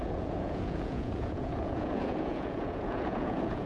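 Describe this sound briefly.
Steady wind rushing over the microphone while snowboarding downhill, mixed with the snowboard sliding and scraping over the snow, swelling and easing through the turns.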